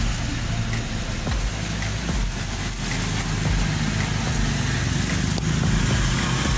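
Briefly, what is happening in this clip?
Motor vehicle engine idling with a steady low hum, under general street noise.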